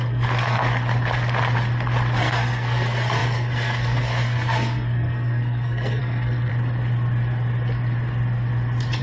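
Aluminium foil crinkling and rustling as hands fold and crimp it shut around a rack of ribs, busiest in the first half and thinning out after, over a steady low hum.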